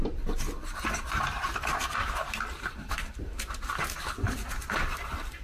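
Hands rummaging through small hardware and cardboard boxes on a countertop: an irregular string of light clicks, taps and rustles as small objects are picked up and set down.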